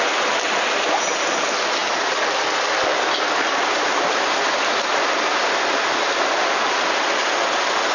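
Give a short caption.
Tsunami floodwater surging past, a steady, unbroken rush of water.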